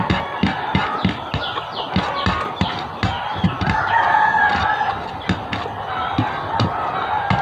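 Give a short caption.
Close-up eating sounds: many short wet clicks and smacks from chewing, with fingers scooping rice against the plate.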